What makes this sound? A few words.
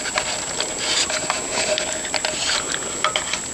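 ambient noise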